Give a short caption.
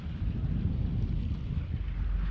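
A boat's motor running with a low steady hum, under wind noise on the microphone.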